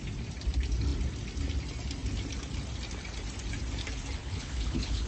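Steady rain falling on wet pavement and grass, with scattered raindrop ticks.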